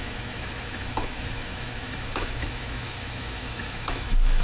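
Three faint, sparse clicks about a second or more apart, from working a computer keyboard and mouse while editing code.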